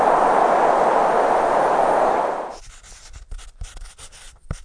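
A steady outdoor rushing hiss cuts off abruptly a little under three seconds in, followed by quieter, irregular scratching and tapping of chalk writing on a chalkboard.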